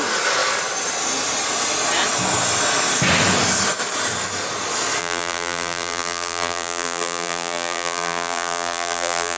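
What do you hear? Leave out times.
Oxy-acetylene torch flame hissing steadily as it heats a stuck bearing cone on an axle spindle to free it. A few brief knocks sound along the way.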